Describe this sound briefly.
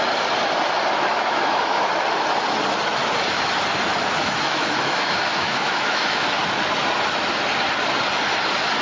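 Miniature ride-on train running steadily along its track, heard from a riding car: a continuous rumble of the cars' wheels on the rails.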